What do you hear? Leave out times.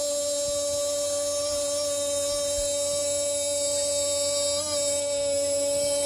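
Radio football commentator's long sustained goal cry, a single drawn-out 'gooool' held on one steady pitch.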